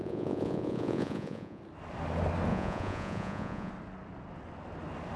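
Cars passing on a road: tyre and engine noise that swells and fades twice, with a short dip about one and a half seconds in.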